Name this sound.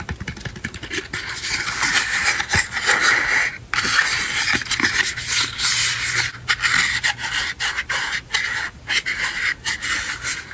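fingernail tapping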